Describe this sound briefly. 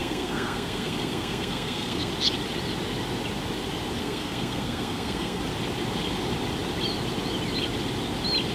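Small birds chirping in short, scattered high calls over a steady low background noise, with a few louder calls late on.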